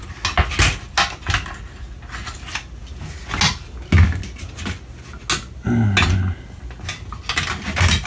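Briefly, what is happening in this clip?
Irregular sharp metallic clicks and clinks: hand tools and the sheet-metal chassis of a monitor being dismantled are picked up, set down and worked on.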